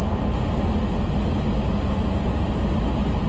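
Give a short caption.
Cabin noise of an E5 series Shinkansen running through a tunnel: a steady, loud rumble with a constant low hum.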